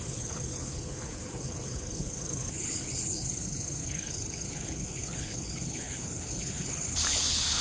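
Steady high-pitched chirring of insects, which gets louder about six and a half seconds in.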